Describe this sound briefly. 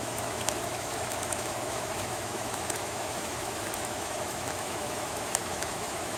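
Light rain falling on the river surface and muddy bank: a steady hiss with scattered sharp ticks of single drops.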